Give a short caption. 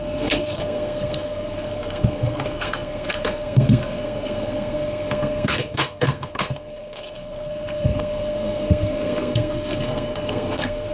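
Plastic back cover of a Samsung Galaxy Tab 4 10.1 tablet being pried off with a plastic pick: irregular sharp clicks and snaps in small clusters as the cover's clips release around the edge.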